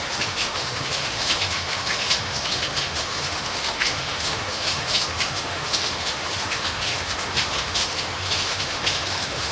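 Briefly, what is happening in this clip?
Steady rain falling on a wet walkway, many small drops splashing into shallow puddles.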